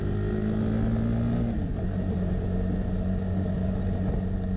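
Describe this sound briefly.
A motor vehicle's engine running steadily.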